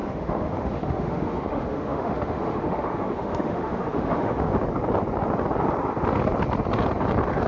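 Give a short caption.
Steady wind rush buffeting the microphone of a camera riding along on a moving bicycle, a dense low roar that drowns out most other sound.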